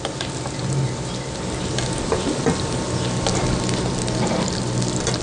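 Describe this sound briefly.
Carrot slices frying in hot oil in a nonstick pan: a steady sizzle, with metal tongs clicking against the pan as the slices are picked out.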